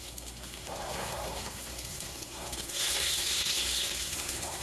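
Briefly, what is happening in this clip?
A quesadilla sizzling in an electric quesadilla maker.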